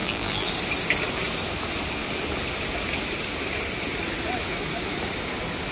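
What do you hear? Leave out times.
Water trickling steadily in a shallow garden stream and pond, an even running-water hiss.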